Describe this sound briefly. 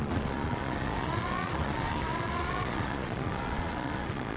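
Victrip Janus e-bike's electric motor whining under pedal assist, its pitch rising and falling again and again as the bike speeds up and eases off, with a low wind rumble on the microphone.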